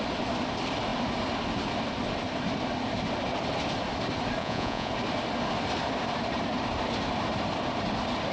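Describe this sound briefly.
Express passenger train running at speed, heard from alongside the coaches: a steady rumble and rush of wheels on rail, with a scattering of sharp clacks as the wheels pass over rail joints.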